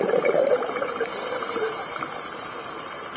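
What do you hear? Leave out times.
Underwater.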